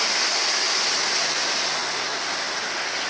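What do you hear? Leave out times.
Engine of a small fast motor craft running at speed across the water, with the hiss of its spray and wake.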